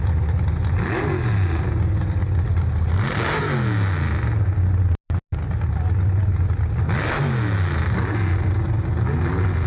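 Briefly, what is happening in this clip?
Dragster engine idling loud and lumpy.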